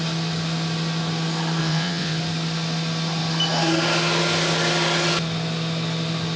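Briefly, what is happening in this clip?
Haas UMC 750 SS five-axis CNC mill running, a steady hum as a 1/8-inch end mill cleans up the corners of an aluminium part.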